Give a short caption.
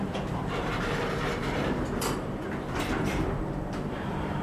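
U.S. Elevator hydraulic elevator's pump motor running with a steady low hum, heard from inside the car, with a few sharp clicks.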